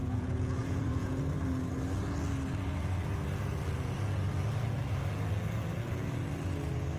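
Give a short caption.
Engines of many compact demolition derby cars running and revving at once, a steady loud din whose pitch rises and falls as the drivers push each other around the arena.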